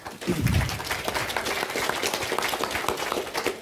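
Audience applauding: dense clapping swells up about half a second in and dies away near the end. A low thump sounds early in the applause.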